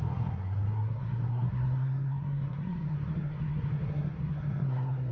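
A wooden passenger ferry's engine running loud and steady while the boat holds at a dock. Its note steps up slightly about half a second in and falls back near the end.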